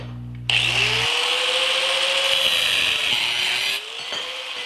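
Angle grinder with a cutoff wheel cutting through the steel handle bar of a forged billet held in a vise. After a brief clatter it starts about half a second in: a loud, high grinding hiss over the motor's whine, which sags and recovers as the wheel is loaded. The cutting noise drops noticeably about three and a half seconds in while the grinder keeps running.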